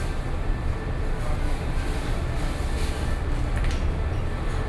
內湖區港富里, Taipei City - In the convenience store
In the convenience store
Binaural recordings
Taipei City, Taiwan, 19 March, 20:56